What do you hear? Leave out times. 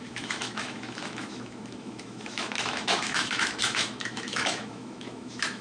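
Ragdoll kittens scampering and pouncing on a sheet of brown kraft paper, the paper crackling and rustling in irregular bursts.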